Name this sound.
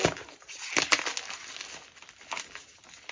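gym chalk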